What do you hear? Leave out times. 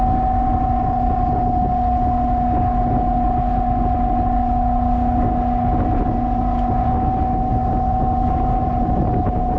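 Steady drone of a ship's engines and machinery: a constant hum with a steady whine above it over a low rumble, with wind buffeting the microphone.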